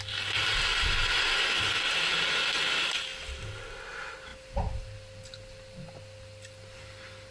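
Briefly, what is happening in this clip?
Vaping on a freshly dripped rebuildable atomizer.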